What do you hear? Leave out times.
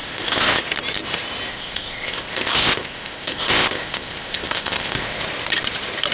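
Handling sounds from small plywood gussets and a plastic pocket-hole jig: an irregular string of short clicks, taps and rattles as the pieces are set in the jig, clamped, knocked out and laid on the bench.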